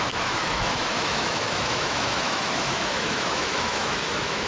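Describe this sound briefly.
Steady rush of a waterfall, an even hiss of falling water.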